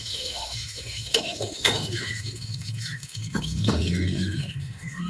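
Mutton sizzling as it fries in ghee in a steel pot, a steady hiss, with a few sharp metal clinks about one and a half, two and four seconds in.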